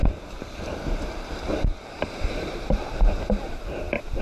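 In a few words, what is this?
scuba gear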